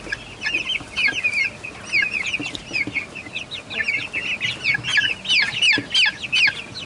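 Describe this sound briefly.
A flock of chickens calling while foraging: many short, high-pitched calls in overlapping clusters, with brief lulls between bursts.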